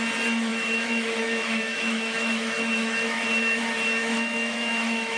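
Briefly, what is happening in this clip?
Small corded electric sander running steadily against a ceiling, sanding off popcorn texture: a constant motor hum and whine over the hiss of the pad on the surface.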